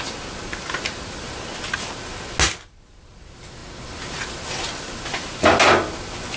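Two sharp knocks about three seconds apart, the second with a short ring: a chocolate mold rapped on a hard work surface to release the tempered white chocolate shells.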